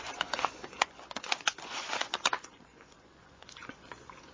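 Paper sandwich bag crinkling and rustling in sharp crackles as a toasted sub is handled on it, dying down after about two and a half seconds.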